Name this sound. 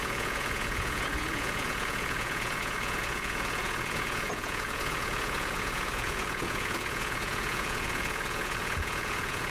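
SUV engine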